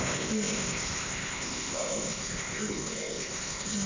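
Tap water pouring steadily from a pipe into a plastic tub, splashing over a potted plant.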